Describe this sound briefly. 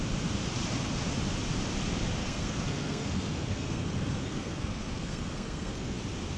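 Ocean surf washing onto a sandy beach, a steady rushing noise, with wind buffeting the microphone.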